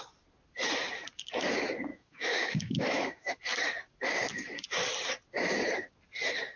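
A woman breathing hard and fast from the exertion of skater jumps, about one and a half breaths a second, with near-silent gaps between breaths.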